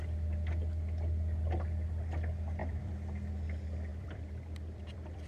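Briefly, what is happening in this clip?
Inflatable dinghy under way on an electric trolling motor: water splashing and lapping against the hull, with scattered short splashes over a steady low rumble.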